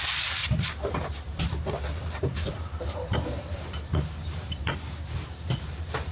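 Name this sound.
dough rubbing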